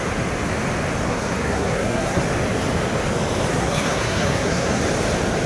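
Indian Ocean surf breaking and washing up a sand beach, mixed with wind buffeting the microphone: a steady rushing that grows slightly louder.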